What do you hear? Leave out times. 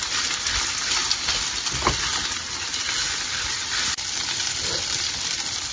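Shrimp fried rice sizzling in a nonstick frying pan while two silicone spatulas stir and toss it, with soft scrapes and taps against the pan.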